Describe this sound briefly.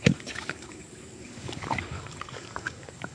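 Wet mud and shallow ditch water squelching and sloshing as a wooden pole is worked in the mud, with a few sharp knocks.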